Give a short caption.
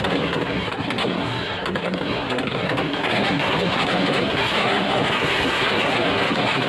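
Firecrackers packed inside a burning Ravana effigy going off in a rapid, unbroken string of bangs and crackles.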